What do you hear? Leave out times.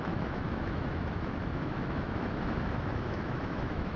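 Steady rush of wind and airflow buffeting the microphone of a camera mounted on a Bixler 3 foam RC plane in flight, with no clear motor whine. It is unbroken, heaviest in the low range, and even in level throughout.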